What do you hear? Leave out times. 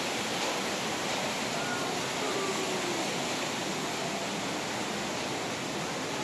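Steady rushing of a white-water torrent through a narrow rock gorge.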